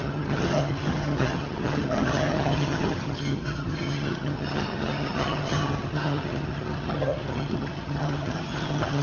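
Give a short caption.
New York City subway B train running through a tunnel, heard from inside the car: a steady low rumble of wheels on rails.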